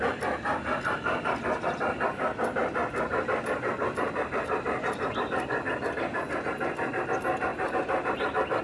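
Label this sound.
model locomotive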